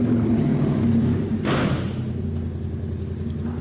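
Yamaha MT-07's 689 cc parallel-twin engine running through a hand-made exhaust as the bike pulls away, with a short harsh burst of throttle just before two seconds in. The engine note then drops in level as the bike moves off.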